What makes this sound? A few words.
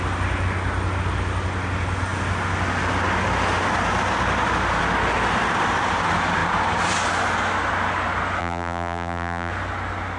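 track machine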